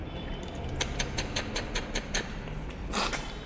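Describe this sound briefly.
Snails being sucked out of their shells: repeated short, sharp sucking slurps and clicks, some coming in quick runs, over a steady low hum.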